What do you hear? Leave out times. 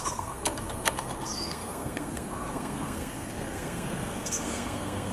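Outdoor bird ambience: faint, short, high-pitched bird chirps here and there over a steady background hiss.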